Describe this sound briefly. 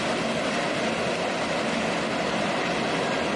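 Container freight train rolling along the track: steady wheel-on-rail noise from the loaded flatcars.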